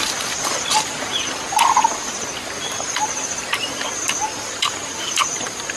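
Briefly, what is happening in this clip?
Wet, sharp clicks and smacks of a person chewing raw honeycomb, coming irregularly.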